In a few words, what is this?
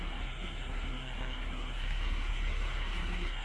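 diesel engine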